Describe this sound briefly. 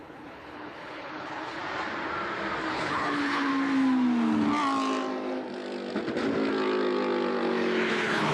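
Race car engine accelerating hard up through the gears, growing louder as it nears. Its pitch climbs and drops back at each gear change, many times over.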